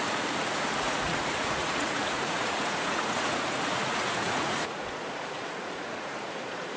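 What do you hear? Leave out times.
Flowing stream water rushing steadily, with no pitch or rhythm.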